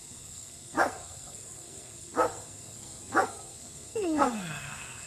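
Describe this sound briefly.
A dog barking in irregular bursts of quick barks.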